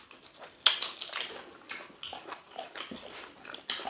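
Close-up mouth sounds of two people eating chicken and fufu by hand: irregular wet smacks, clicks and chewing, several times a second.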